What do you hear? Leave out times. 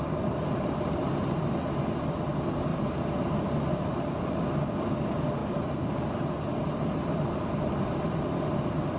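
Steady cabin noise of a Boeing 737-800 in cruise: the rush of airflow and the drone of the engines, with a few constant hum tones, heard inside the cabin.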